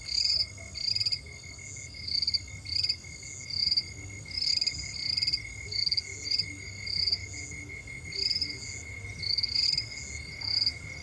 Species of insects and toads yet to be identified and documented for Bioscience Research of the vicinity.
Voices are transparent in distinctive immersive fields.
Human Voices and auto engines can be heard far and near.
Field Recording Gear: Soundman OKM with XLR adapters, ZOOM F4 Field Recorder.
Eastern Region, Ghana, 20 August 2021, 21:30